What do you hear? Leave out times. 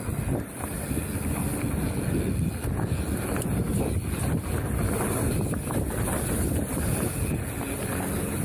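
Wind buffeting an action camera's microphone while a mountain bike descends a dirt and gravel trail, with steady tyre noise and constant small rattles from the bike over the bumps.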